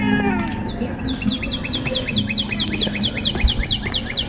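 A bird calling: a rapid, even series of high descending chirps, about seven a second, lasting about four seconds.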